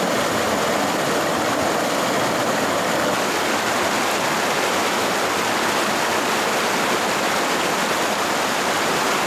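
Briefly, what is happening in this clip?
A rocky mountain stream rushing and splashing over stones in small cascades, a loud steady rush of water whose tone shifts abruptly a few times.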